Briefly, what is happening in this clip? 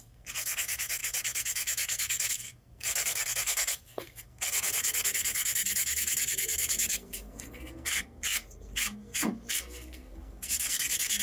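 Nail buffer block rubbed rapidly back and forth over a toenail, in several bouts of quick hissing strokes with short pauses between them.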